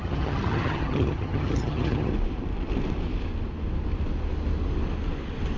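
Suzuki Bandit motorcycle riding along at a steady pace: an even engine drone mixed with wind and road noise.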